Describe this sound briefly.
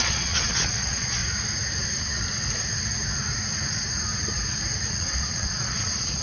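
Steady, unbroken high-pitched drone of a forest insect chorus, with a low rumble underneath.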